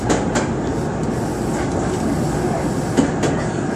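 Osaka Municipal Subway 66 series train running, heard from inside the front cab: a steady running rumble with two pairs of sharp wheel clicks from the track, one pair near the start and another about three seconds later.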